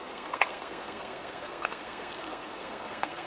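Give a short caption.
Shallow river rushing over rocks, a steady flowing hiss whose level shifts abruptly several times.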